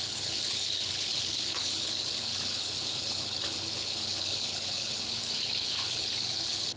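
Pork pieces sizzling steadily as they fry in oil in a pot, with a few faint clicks; the sizzle cuts off suddenly near the end.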